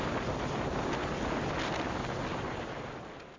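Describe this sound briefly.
Wind rushing over the microphone of a moving motorcycle, with engine and road noise underneath.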